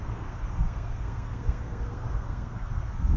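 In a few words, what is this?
ambient noise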